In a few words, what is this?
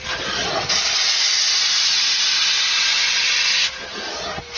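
steam cleaner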